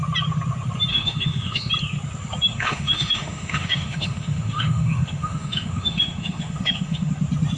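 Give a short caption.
A small engine running with a steady low pulsing drone.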